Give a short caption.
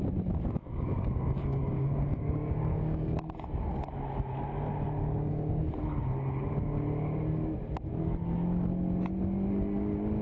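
2002 Honda S2000's 2.0-litre inline-four engine driven hard, its note rising and falling over and over with throttle and gear changes.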